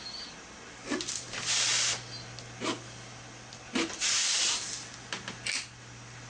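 Broad-nibbed calligraphy pen scratching across paper in two longer strokes, the second louder, with a few sharp clicks of the pen on paper, over a steady low hum.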